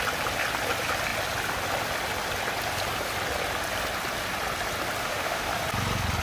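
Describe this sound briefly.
Water rushing and swirling steadily down a large whirlpool vortex.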